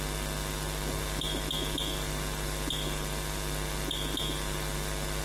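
Key presses on the keypad of a CBA1000 circuit breaker analyzer, each giving a short high beep: about seven beeps, singly and in quick twos and threes, over a steady low hum.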